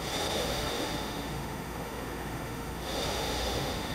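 Slow, deep yoga breathing, faint: two long breaths, the second about three seconds in.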